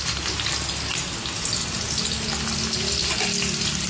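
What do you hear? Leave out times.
Shallots frying in hot oil in a pan, sizzling steadily while being stirred, with small spatula clicks and scrapes against the pan.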